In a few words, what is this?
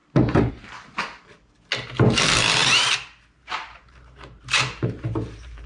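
power drill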